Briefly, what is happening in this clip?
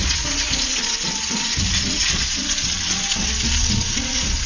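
Pieces of crucian carp frying in hot oil in a frying pan: a steady sizzle.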